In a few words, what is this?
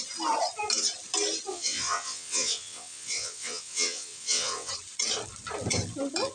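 stirring pan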